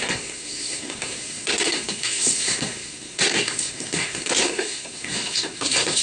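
Irregular knocks, clicks and rustling, with a few louder thumps, from a handheld camera being carried and handled while someone walks across a hard floor.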